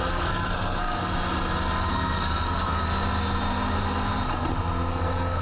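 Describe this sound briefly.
Triumph TR4 race car's four-cylinder engine running hard, heard from inside the cabin, its note climbing steadily as the car accelerates.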